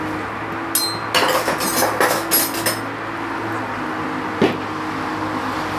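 A steel table knife clinks and clatters against the table and crockery several times, the first contact with a brief metallic ring. A single sharp knock follows later.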